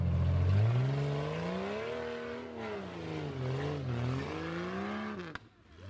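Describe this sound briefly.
Off-road pickup's engine revving hard as it claws up a steep snowy slope with its wheels spinning.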